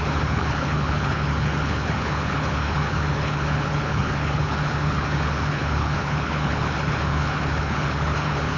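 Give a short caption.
A boat's engine running at a steady cruising drone, under the rush of water from the hull's wake.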